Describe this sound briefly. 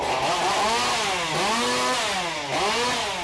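Chainsaw engine revving up and down several times, its pitch rising and falling with each rev, over the steady rumble of the ride car.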